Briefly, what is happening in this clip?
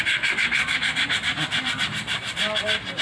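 Wood being worked with a hand tool: rapid, even rasping strokes against the wood.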